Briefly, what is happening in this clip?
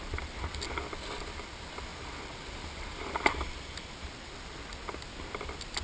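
Snowboard sliding and scraping over snow, with scattered sharp knocks.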